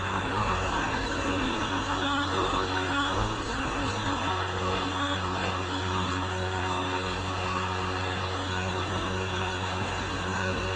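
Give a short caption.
Kawasaki JS440 jet ski's two-stroke twin engine running steadily under way.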